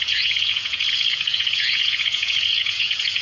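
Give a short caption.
Swiftlet calls: a dense, continuous high-pitched twittering chatter, the lure sound used to call swiftlets to a nesting house.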